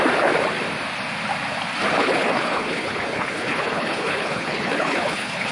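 Small waves washing and lapping in shallow water at the shoreline, with wind rushing over the microphone and a few brief swells of the wash.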